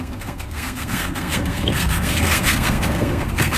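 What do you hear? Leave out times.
A hand tool scraping and rubbing along the edges of a wooden rack top, in runs of quick strokes with a few short pauses.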